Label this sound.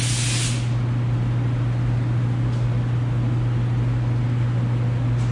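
spray gun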